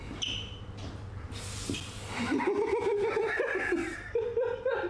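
A man laughing, loudest from about two seconds in, over the hiss of a hand-pump water sprayer misting his hair.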